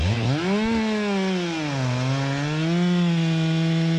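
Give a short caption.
Two-stroke chainsaw cutting into the base of an ash trunk, its engine running at high revs and repeatedly dipping in pitch as the chain bogs down in the wood.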